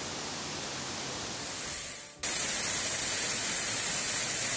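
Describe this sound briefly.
Rushing water of a waterfall and its rapids, a steady even rush of white water.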